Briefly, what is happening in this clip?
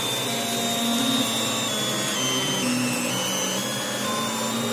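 Creality CR-10 3D printer running: its stepper motors sing in short steady notes that jump from pitch to pitch as the head and bed move, over a constant hiss.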